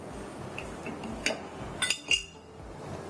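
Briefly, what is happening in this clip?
Kitchen utensil clatter: a spoon and a small bowl clinking and knocking against a dosa tawa as a wheat parotta cooks.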